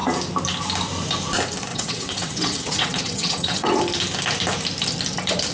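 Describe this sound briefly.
Whole spices (bay leaf, cumin seeds and whole garam masala) sizzling and crackling in hot mustard oil in a nonstick kadai, with many small pops. A wooden spatula scrapes and knocks against the pan as they are stirred.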